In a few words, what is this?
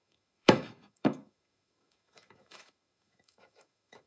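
tableware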